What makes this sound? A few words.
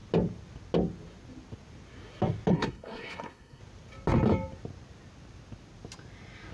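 knock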